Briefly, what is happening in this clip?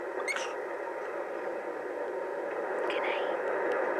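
A four-month-old baby's short, high-pitched squeals and squawks, a handful of separate ones with wavering pitch, over a steady background hiss.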